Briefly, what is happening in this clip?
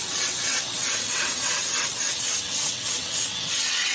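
Numatic Henry cylinder vacuum cleaner running steadily with its suction hiss as the nozzle works the carpet.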